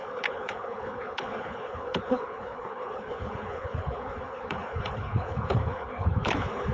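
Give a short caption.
Honey bees buzzing steadily around an opened hive, with a series of sharp clicks and knocks from a metal hive tool prying at the hive and its queen excluder.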